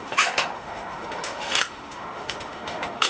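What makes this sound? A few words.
miter saw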